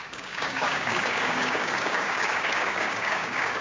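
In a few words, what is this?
audience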